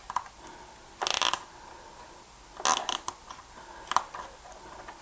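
A nylon cable tie being threaded and pulled tight around a bundle of battery cells: a few faint, short rasps and clicks, about a second apart.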